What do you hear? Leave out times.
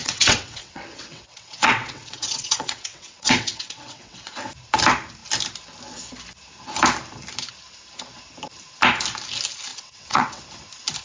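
Kitchen knife knocking on a bamboo cutting board as garlic cloves are cut and crushed under the blade.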